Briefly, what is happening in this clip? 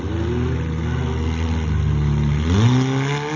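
Monster truck engine running loud.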